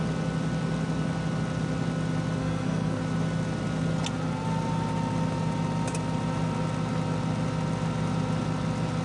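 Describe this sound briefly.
Cessna 310's twin piston engines running steadily at low taxi power, heard inside the cabin.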